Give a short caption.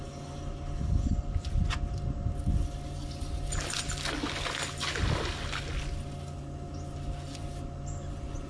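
Fishing from a small aluminium jon boat: a steady low hum runs under everything, with two longer rushing hisses and scattered clicks and knocks of rod, reel and boat.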